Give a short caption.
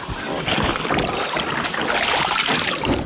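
Wind buffeting the microphone and water splashing against a sailing kayak's hull at sea.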